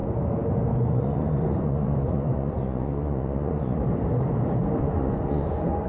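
NJ Transit Multilevel bilevel coaches rolling past at the platform edge and picking up speed: a steady rumble of wheels on rail with faint light clicking about three times a second.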